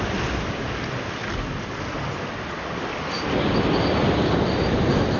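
Sea waves washing and breaking over shoreline rocks, with wind buffeting the microphone. The surf swells louder about three and a half seconds in.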